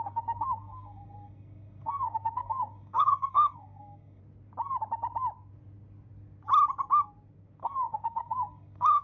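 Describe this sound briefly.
Zebra dove (local Indonesian perkutut) cooing.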